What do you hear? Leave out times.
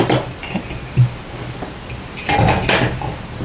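Scattered knocks and clatters of hand tools being set down and picked up on a workbench.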